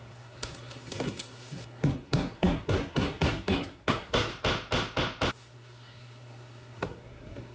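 Claw hammer driving a small nail into a wall: a few light taps about half a second in, then a steady run of about fourteen quick strikes, roughly four a second.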